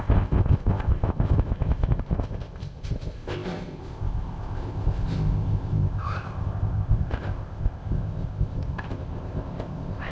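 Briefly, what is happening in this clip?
Alpine mountain coaster sled running along its steel tube rails: a loud, continuous low rumble of the wheels with scattered clattering knocks. The rider's voice is heard at times.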